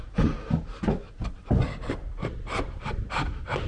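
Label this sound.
footsteps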